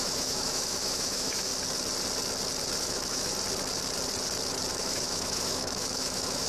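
Eastern diamondback rattlesnake rattling its tail as a defensive warning: a steady, unbroken high buzz made by the loose, nested rattle segments knocking against one another.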